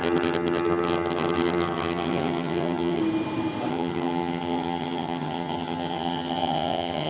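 Odakyu 2000 series electric train braking as it pulls into a station. Its motor whine falls slowly in pitch in several tones as it slows, over the steady rolling noise of wheels on rail.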